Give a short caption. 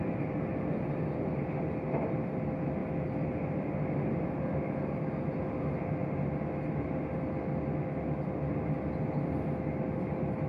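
Passenger train at speed, heard from inside the carriage: steady running noise of the wheels on the track with a constant hum.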